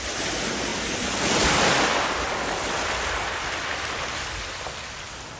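Small wave from calm sea water washing up onto a pebble-and-gravel shore, swelling to its loudest about one and a half seconds in and then fading as it draws back.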